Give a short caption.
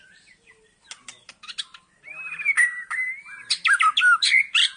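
White-rumped shama singing.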